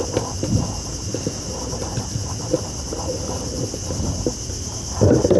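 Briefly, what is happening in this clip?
Steady high-pitched chorus of insects in mangrove forest, several pitches held unbroken. Scattered light clicks and knocks from handling the spinning reel and the boat come through it.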